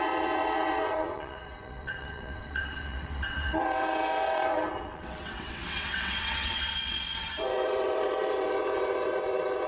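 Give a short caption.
Horn of a Norfolk Southern GE Dash 9-44CW diesel locomotive sounding a series of long blasts with two short ones, over the low rumble of the approaching train. The last four blasts, long-long-short-long, match the standard grade-crossing signal.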